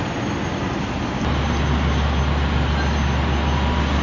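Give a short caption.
Heavy crane machinery working steel wreckage: a hydraulic grapple claw gripping and wrenching bridge steel.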